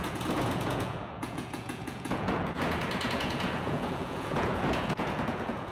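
Paintball markers firing in fast strings from several players at once, a dense run of overlapping shots.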